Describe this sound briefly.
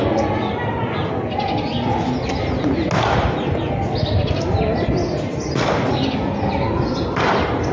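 Outdoor background of a murmuring crowd and chirping birds, broken by three sharp slaps.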